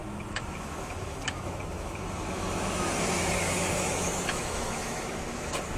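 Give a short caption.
Car interior as picked up by a dashcam microphone.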